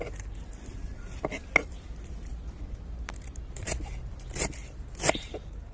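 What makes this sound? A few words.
knife chopping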